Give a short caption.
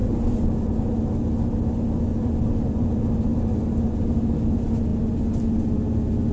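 Cabin noise inside a BKM 333 trolleybus: a steady electric hum over road rumble.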